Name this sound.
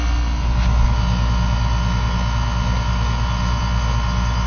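machinery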